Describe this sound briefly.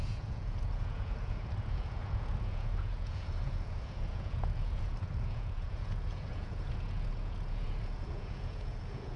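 Wind buffeting the microphone of a camera on a moving bicycle: a loud, unsteady low rumble.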